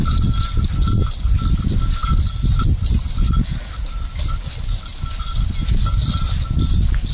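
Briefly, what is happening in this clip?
Bells on a pair of draught bullocks ringing in short, repeated jingles as they walk pulling a loaded bullock cart, over a heavy, uneven low rumble.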